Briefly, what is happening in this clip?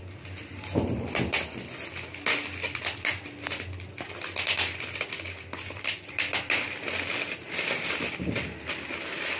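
Shiny metallic foil gift wrap crinkling and crackling as hands pull at a tightly packed present, with sharp, irregular crackles scattered throughout.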